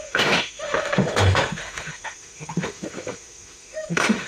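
Handling noise from tin-can burner parts on a wooden table: a few short scrapes and knocks, the loudest about three and a half seconds in.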